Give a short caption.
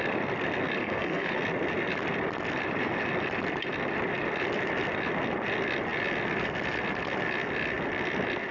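Bicycle riding in city traffic heard from a camera mounted on the bike: steady wind and tyre noise with scattered sharp clicks and rattles.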